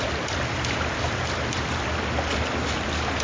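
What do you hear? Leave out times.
Steady rush of river water.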